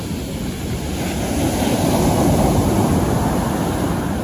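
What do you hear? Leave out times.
Ocean surf on a sandy beach.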